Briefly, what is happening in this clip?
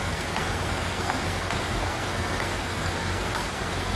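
Steady rain, with scattered drops tapping sharply and irregularly close by, over a low steady rumble.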